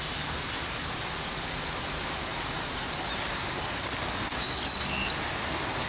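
Steady outdoor background noise, an even hiss with a low rumble, with a couple of faint short high chirps about four and a half seconds in.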